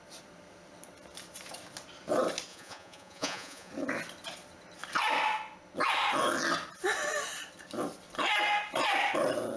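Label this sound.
dog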